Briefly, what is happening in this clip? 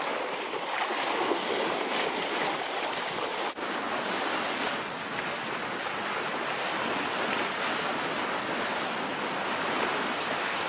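Sea water rushing and splashing along a sailing yacht under way, with wind buffeting the microphone: a steady hiss of wind and water, broken by a few momentary dips.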